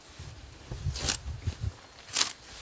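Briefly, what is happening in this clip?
A freshly peeled strip of red cedar bark being bent by hand to crack the outer bark loose from the inner bark.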